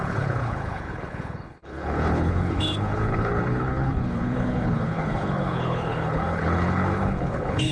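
Motorcycle engine on the move, its pitch rising and falling with throttle and gear changes over wind and road noise. The sound drops out briefly about one and a half seconds in, and a high tone starts near the end.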